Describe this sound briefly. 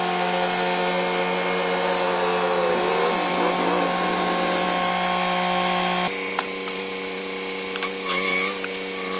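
John Deere 3032E compact tractor's three-cylinder diesel engine running as the tractor works its loader grapple.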